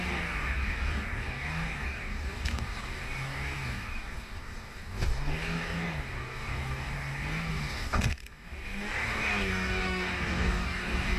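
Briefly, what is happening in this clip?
Inflatable rescue boat's outboard motor running through surf, its pitch rising and falling again and again as the throttle is eased and opened over the waves. Wind and water noise run underneath, with a few sharp hits.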